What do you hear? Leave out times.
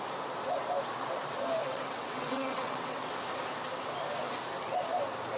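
Honeybees flying in and out at the hive, several passing close one after another, each a short buzz that swells and fades as it goes by.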